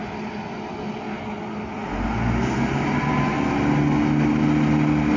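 Class 170 Turbostar diesel multiple unit pulling away from a station stop under power. A low engine rumble builds about one and a half seconds in and settles into a steady, louder drone with a held tone.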